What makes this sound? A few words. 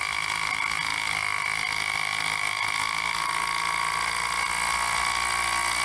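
steam engine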